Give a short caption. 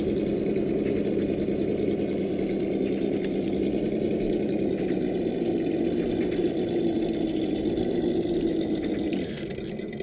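Traxxas TRX-4 Defender RC crawler driving over boulders.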